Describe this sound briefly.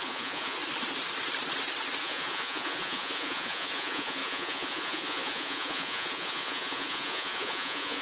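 Small waterfall pouring into a shallow rocky pool, a steady rushing splash of water.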